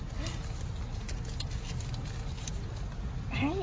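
Steady low rumble of a car idling, heard from inside the cabin, with scattered light clicks and rustles.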